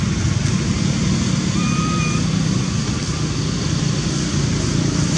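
Steady low rumbling background noise, with a short, high, flat chirp about two seconds in and a brief dry rustle near the end.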